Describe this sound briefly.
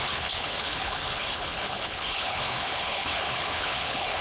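Cabbage Manchurian balls deep-frying in hot oil in a kadai.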